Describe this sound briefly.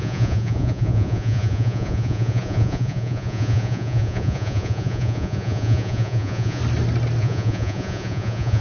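Fishing boat's engine running steadily with a low drone heard on board.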